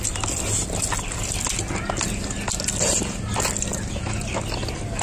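Close-up eating sounds of rice and boiled egg being chewed with the mouth open: scattered small wet clicks and lip smacks, one sharper click about halfway through.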